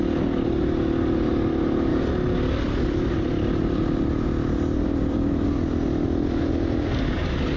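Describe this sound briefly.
A 2018 KTM 350 EXC-F's single-cylinder four-stroke engine running steadily as the dirt bike is ridden at speed. Its note rises and falls a little with the throttle.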